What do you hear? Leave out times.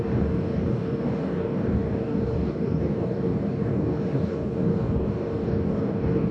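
A quadcopter drone's motors and propellers running steadily: a constant hum over a rushing noise.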